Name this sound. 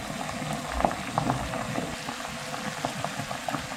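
boiling water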